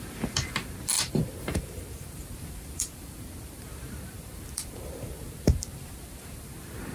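Plastic Lego bricks being pressed and snapped together by hand: scattered sharp plastic clicks, the loudest about half a second in, with a few more over the following seconds.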